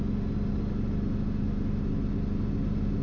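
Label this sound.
car engine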